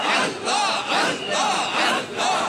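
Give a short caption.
Group of men chanting zikir loudly in unison through microphones.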